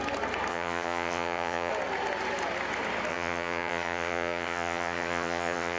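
A large crowd applauding steadily, with voices and shouts mixed into the clapping.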